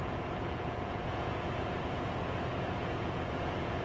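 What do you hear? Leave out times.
Steady drone of a ship's engine-room machinery, with a steady hum. The main diesel engine itself is stopped with its crankcase doors open, so the drone comes from other running plant.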